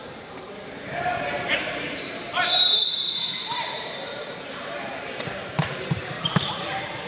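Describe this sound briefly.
Voices calling out across an echoing gym during a youth basketball game, with a basketball bouncing on the hardwood floor.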